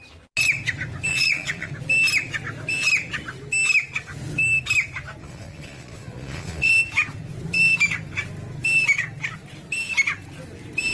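Grey francolin calling: a loud, high, ringing note repeated over and over, more than once a second, each note ending in a short downward hook.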